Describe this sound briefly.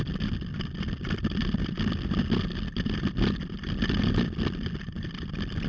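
Loud, steady rumble of wind buffeting the microphone and bicycle tyres rolling on a gravel road, heard from a camera on the handlebars of a bike being pulled along fast by a sled dog.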